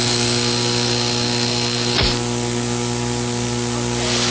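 Steady electrical mains hum with a ladder of overtones, the background of an old broadcast tape recording with no programme sound, broken by a single short click about two seconds in.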